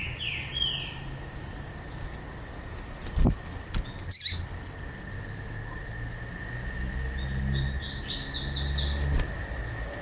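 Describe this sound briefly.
Female papa-capim (yellow-bellied seedeater) calling: sharp, high single chip notes scattered through, and four quick runs of short falling notes.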